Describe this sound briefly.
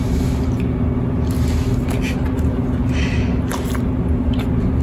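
Corgi crunching and chewing dry kibble: irregular crisp crunches and clicks, over a steady low hum.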